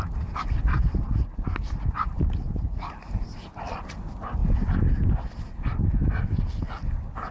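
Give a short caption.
German Shepherd giving repeated short, excited whines and yips while it tugs and jumps.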